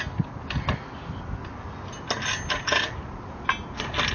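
Metal clinking and knocking as an LED light bar's mounting brackets and bolts are set down onto welded steel square-tube mounts: a scattered string of light, sharp clicks and taps.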